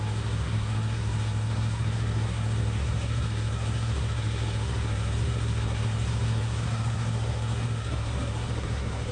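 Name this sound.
motorcycle engine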